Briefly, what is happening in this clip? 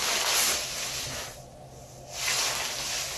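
Hood and shell fabric of an Eddie Bauer BC Evertherm down jacket rustling softly as the wearer turns his head.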